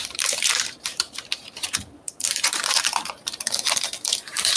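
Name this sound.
plastic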